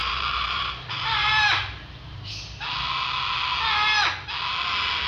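Baby parrot chicks giving raspy begging calls while being fed by syringe. The calls come in runs of about a second and a half, each ending in a falling squawk, with a short pause about one and a half seconds in.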